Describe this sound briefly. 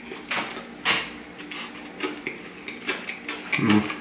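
Metal fork and knife clinking and scraping against a plate as chicken and rice are cut and scooped, in irregular separate clinks.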